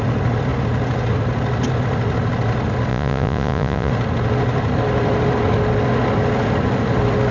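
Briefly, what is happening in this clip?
Scania truck's engine running steadily to drive a truck-mounted loader crane, with a wavering whine that comes and goes as the crane works.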